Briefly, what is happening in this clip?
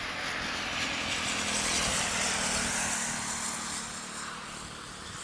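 Jet engines of a Boeing 737 on final approach, heard from the ground as a steady rushing noise with a low hum.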